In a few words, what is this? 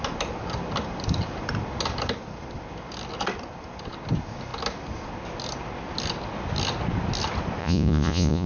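wrench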